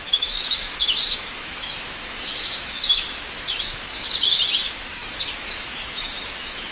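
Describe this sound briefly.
Birds chirping and calling, many short high calls overlapping in a continuous chorus, over faint outdoor background hiss.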